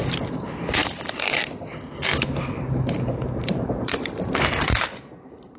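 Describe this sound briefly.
Plastic parts of an Arlec EX25 250 mm exhaust fan being crushed and knocked on asphalt: a series of sharp cracks and knocks of brittle plastic with some crackling.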